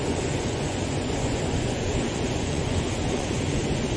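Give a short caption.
Fast, turbulent water rushing steadily through a spillway inlet channel: a loud, even roar with no breaks.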